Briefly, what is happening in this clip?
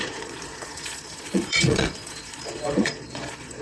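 Pieces of raw lamb testicle being pressed by hand, one at a time, into a hot tomato sauce in a clay tagine: a scatter of soft wet squelches and light knocks.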